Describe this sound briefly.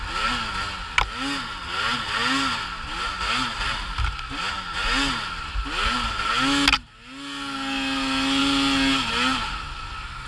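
2018 Arctic Cat M8000 snowmobile's two-stroke twin engine being blipped up and down over and over as the throttle is worked on and off.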